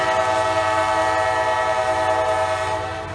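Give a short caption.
Horn of a Norfolk Southern AC44C6M diesel locomotive sounding four blasts, long, short, long, short, over the low rumble of the slow-rolling freight train's diesel engines.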